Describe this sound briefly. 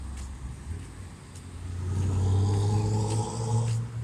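A car passing close by.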